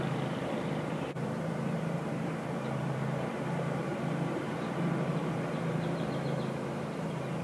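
Steady low engine rumble, with a few faint quick chirps about five and a half seconds in.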